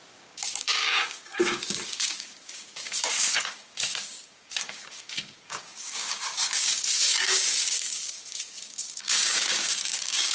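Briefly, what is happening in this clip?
A brass table lamp and its fabric shade being unwrapped and put together by hand: plastic wrapping crinkling, with clinks and taps of the metal parts, in irregular bursts.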